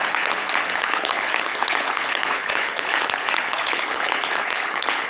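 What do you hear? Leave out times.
Audience applause.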